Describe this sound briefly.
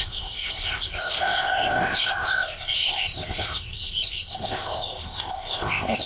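Many small birds chirping in a dense, unbroken chatter, with chickens calling among them.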